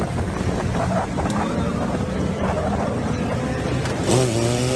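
Motorcycle engine running steadily, with wind noise on the microphone; about four seconds in the engine revs up, its pitch rising.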